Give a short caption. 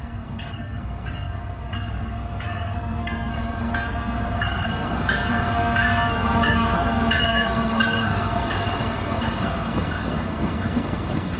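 Diesel locomotives of a freight train approaching and passing, growing steadily louder, with a grade-crossing bell ringing in evenly repeated strokes.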